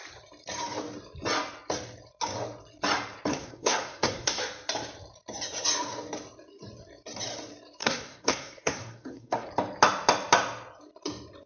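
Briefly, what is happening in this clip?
Metal spoon scraping and clinking against a steel pot in short, irregular strokes while stirring ground dal cooking in oil.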